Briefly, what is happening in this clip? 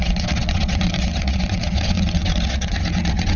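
Performance powerboat engines idling at low speed, a loud, steady deep rumble.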